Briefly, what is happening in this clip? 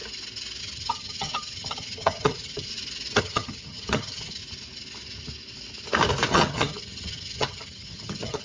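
Hand-operated plastic mini chopper mincing chunks of ginger: scattered clicks and knocks of the container and blade as oversized ginger pieces catch on the blade.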